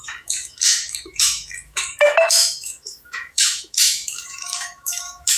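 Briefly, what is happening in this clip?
Close-up eating sounds: fingers squishing and mixing rice with curry gravy on a plate, and wet chewing with lip smacks.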